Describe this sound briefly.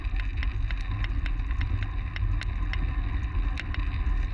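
Wind rushing over the microphone of a camera on a track bike ridden at race speed, a heavy, steady low rumble. Under it run the hum of the bike's tyres and drivetrain and scattered light ticks.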